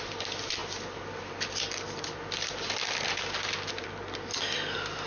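Paper pages being leafed through: irregular soft rustles and crinkles, with a faint steady hum beneath.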